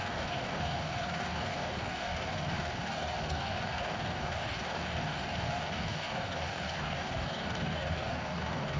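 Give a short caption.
Soil screening machine running steadily with a constant engine-like drone and a steady mid-pitched hum.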